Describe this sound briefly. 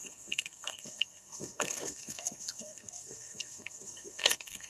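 Two tabby kittens chewing and crunching on a hard biscuit: faint, irregular crunches and clicks.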